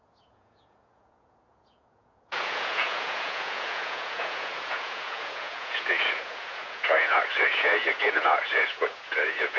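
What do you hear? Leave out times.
A VHF handheld transceiver's speaker receiving a reply to a radio check: faint hiss with a click.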